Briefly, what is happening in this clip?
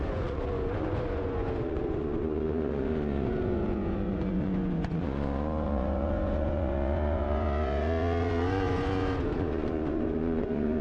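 Yamaha R1 endurance superbike's crossplane inline-four engine at racing speed, heard from on board.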